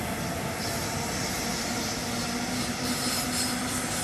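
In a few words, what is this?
train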